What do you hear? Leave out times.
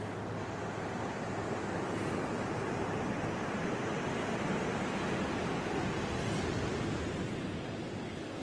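Ocean surf and wind on the beach.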